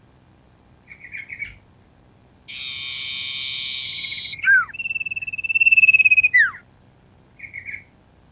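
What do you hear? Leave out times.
Common iora calling.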